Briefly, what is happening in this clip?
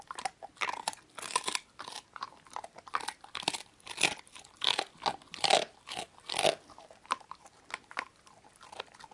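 Labrador retriever mix dog chewing a duck neck treat.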